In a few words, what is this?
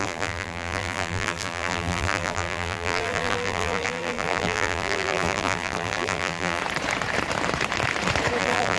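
rain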